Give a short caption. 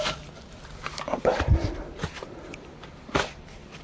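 Short wooden knocks and thuds as short log sections are handled and set in place over a dugout entrance.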